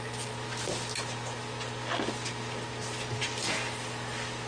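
Steady low room hum, with a few soft clicks and rustles of paper sheets being handled.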